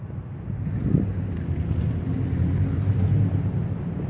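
A vehicle engine rumbling nearby, a low steady hum that grows a little louder after about a second, with a brief thump about a second in.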